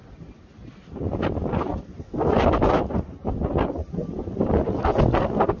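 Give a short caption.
Wind buffeting the microphone.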